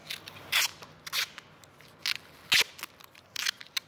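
About half a dozen sharp crackles and clicks, spread unevenly, as hands handle a homemade tool held together with tape.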